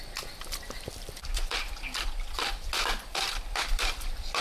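Cleavers chopping raw chicken on round wooden chopping blocks: several cooks hacking at once, an irregular run of sharp knocks.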